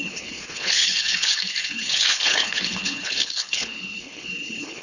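Foil wrapper of a trading-card pack crinkling and being torn open by hand, a run of short crackly rustles and clicks in the middle of the stretch.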